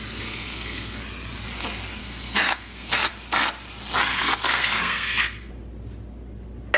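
Aerosol can of whipped cream spraying: a long hiss with several louder spurts, stopping about five and a half seconds in, then one short spurt near the end.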